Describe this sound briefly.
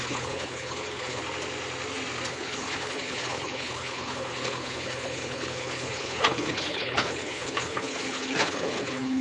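JCB backhoe loader's diesel engine running steadily under load, heard from the operator's cab, with a hum whose pitch shifts as the backhoe is worked. A few sharp clanks stand out.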